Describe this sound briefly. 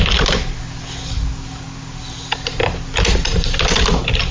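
Typing on a computer keyboard.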